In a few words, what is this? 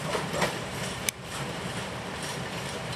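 freight train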